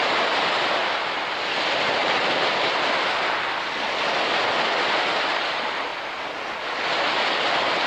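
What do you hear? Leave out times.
Small waves washing onto a shore.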